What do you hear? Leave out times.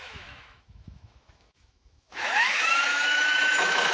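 Reciprocating saw cutting through a van's metal roof strengthening beam.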